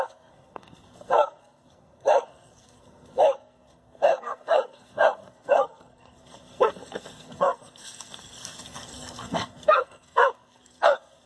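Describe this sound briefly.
Dogs barking in many short, separate barks in scattered clusters.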